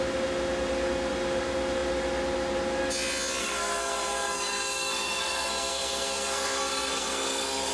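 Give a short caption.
Table saw with a stacked dado cutter running steadily, cutting rabbets into a plywood panel.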